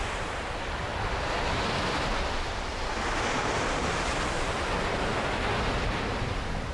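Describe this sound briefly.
Small sea waves breaking on a sandy beach.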